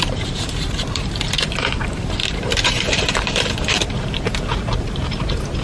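Aluminium foil wrapper of a burrito crinkling as it is handled, with chewing, in a run of sharp crackles that is densest from about one and a half to four seconds in.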